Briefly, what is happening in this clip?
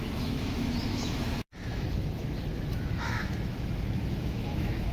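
Birds chirping and calling on and off over a steady low background rumble.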